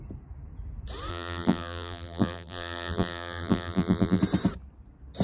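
Milwaukee brushless cordless drill driving screws through a steel bracket into wood: the motor whines in a long run of a few seconds, its pitch rising and falling under load, with a stretch of rapid clicking in the middle. After a brief pause it starts again on the next screw near the end.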